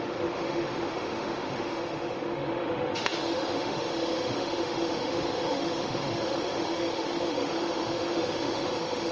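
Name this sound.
TIG welder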